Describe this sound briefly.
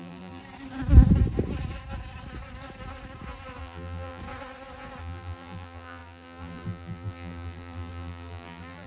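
Honeybees buzzing as they forage for pollen on a dragon fruit flower.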